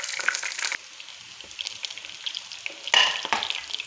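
Chopped garlic sizzling and crackling as it fries in hot coconut oil, stirred with a slotted spoon, on its way to turning crisp. The sizzle drops back after about a second and flares up louder about three seconds in.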